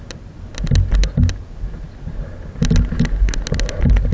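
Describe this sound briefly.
Mountain bike rattling over rough dirt singletrack: bursts of sharp clicks and knocks with low thumps as the wheels hit bumps.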